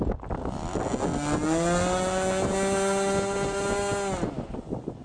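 Magnum XLS-61A two-stroke glow engine on a model airplane, throttled up in quick steps about a second in. It holds a steady high-pitched full-throttle run for about three seconds, then is throttled back down near the end: a run-up while the engine is being tuned. Wind gusts on the microphone throughout.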